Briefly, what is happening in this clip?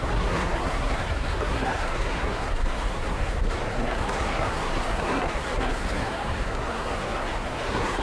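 Small waves washing against a lakeshore in a continuous, gently surging wash, with wind rumbling on the microphone.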